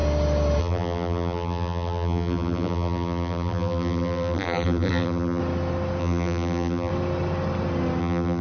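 Wheel loader's diesel engine running steadily as it carries a slung boulder, with two sharp knocks close together about four and a half seconds in.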